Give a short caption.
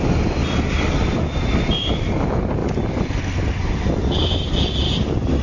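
Busy city road traffic: a steady rumble of engines and tyres, with vehicle horns tooting briefly several times.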